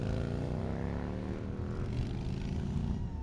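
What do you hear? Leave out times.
Several motorcycle engines rumbling as they ride past in a group.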